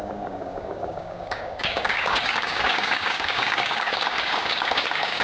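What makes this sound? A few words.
applause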